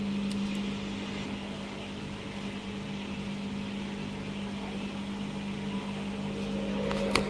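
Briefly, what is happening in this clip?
Empty front-loading washing machine spinning its drum.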